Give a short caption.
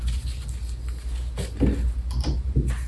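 Light clicks and taps of toy wrestling ring parts being handled as a rope and turnbuckle pad are fitted to a corner post.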